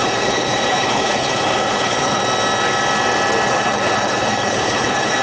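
Steady cabin noise of a Eurocopter AS355 Twin Star twin-turbine helicopter in flight: a constant turbine whine over the rotor and airflow noise.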